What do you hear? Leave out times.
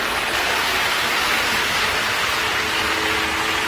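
HO-scale Acela model train running on the layout's track: a steady rushing hiss of wheels on rail.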